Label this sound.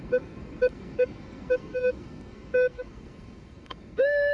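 metal detector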